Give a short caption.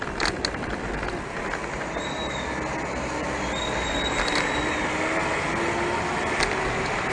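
Steady wind rush on the microphone and road rumble from a bicycle rolling along a concrete street, with scattered sharp knocks.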